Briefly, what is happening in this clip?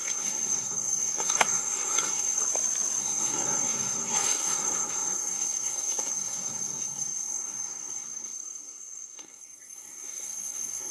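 Steady high-pitched chorus of insects in natural ambience. It comes in three stretches that each fade in and out.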